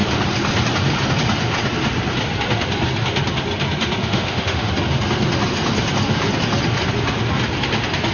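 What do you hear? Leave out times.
Small children's train ride running round its steel track: a steady rumble with a continual light clatter of the cars' wheels on the rails.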